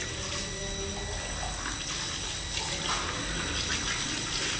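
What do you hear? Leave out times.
Tap water running into a steel kitchen sink while dishes are washed, with small clinks of plates and plastic cups being handled.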